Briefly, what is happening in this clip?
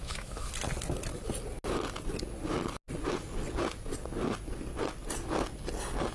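Close-miked crunching and chewing of crushed ice coated in frozen matcha powder, a dense, continuous run of crisp cracks and crackles from bite after bite.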